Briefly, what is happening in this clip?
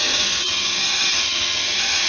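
Bench grinder running with an abrasive wheel while the multi-tool's handle is pressed against it, a steady rasping hiss over the motor's hum.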